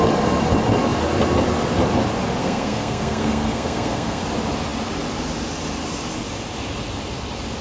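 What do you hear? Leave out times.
A Hakodate City streetcar, tram 3004, running along street track.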